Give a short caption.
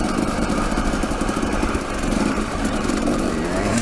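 Off-road dirt bike engine being ridden on a trail, its pitch rising and falling with the throttle.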